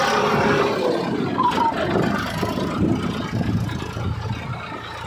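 Massey Ferguson 246 4WD tractor's diesel engine running under load as it pulls a soil-laden trolley through mud, fading as the tractor moves away.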